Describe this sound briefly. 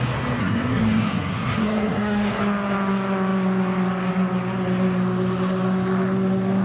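BMW car engines running hard on a race track as the cars go past.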